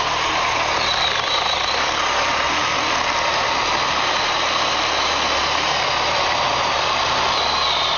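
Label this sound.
chainsaw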